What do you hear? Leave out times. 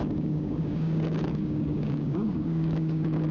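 A 2020 Suzuki Hayabusa's inline-four engine running steadily at road speed, with wind noise on the microphone.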